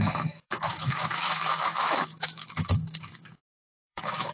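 A cardboard trading-card box being torn open and handled: scratchy tearing and rustling of cardboard and packs in several spells, with a short pause about three and a half seconds in.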